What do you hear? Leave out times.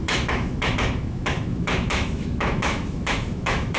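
Chalk writing on a chalkboard.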